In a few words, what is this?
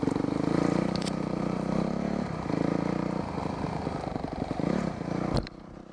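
dirt bike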